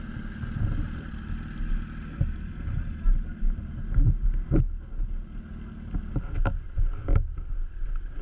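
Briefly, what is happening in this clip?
Motorcycle engine running under a loud, uneven low rumble of wind and handling noise on a helmet-mounted camera microphone, with a few sharp knocks.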